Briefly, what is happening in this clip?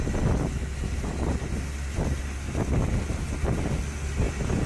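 Ashok Leyland tractor-trailer truck under way: its diesel engine drones steadily.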